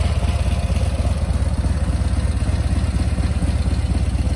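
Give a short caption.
Harley-Davidson CVO Ultra Limited's Milwaukee-Eight 114 V-twin idling steadily.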